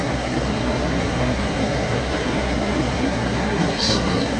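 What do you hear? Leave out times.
A steady mechanical hum, like a fan running, fills the room.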